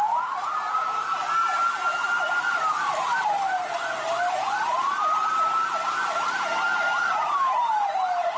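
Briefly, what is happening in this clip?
Emergency vehicle sirens wailing, several at once.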